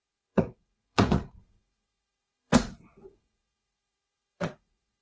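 Four separate knocks and thunks of hard plastic being handled at a resin-print wash station as a printed part is put into the alcohol cleaner.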